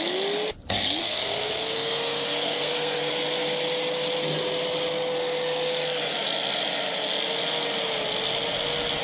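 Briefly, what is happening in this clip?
Angle grinder running.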